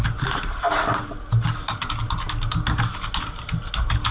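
Typing on a computer keyboard: a quick, uneven run of keystrokes.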